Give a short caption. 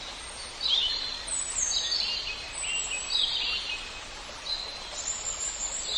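Birds singing.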